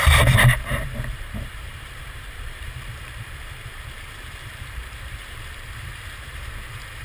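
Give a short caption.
Shallow river water running over stones, a steady low rush with a rumble underneath.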